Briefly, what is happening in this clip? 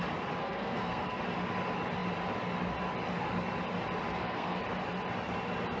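Interior running noise of a JR Kyushu 813 series electric train car cruising at steady speed: an even rumble of wheels on rail with a constant low hum and a faint steady tone.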